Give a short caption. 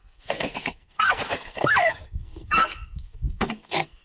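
Rough collie giving about six short, high-pitched barks while a plastic snow shovel scrapes through snow.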